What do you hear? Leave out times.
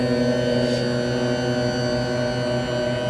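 Electric hospital bed's motor running as the bed lowers.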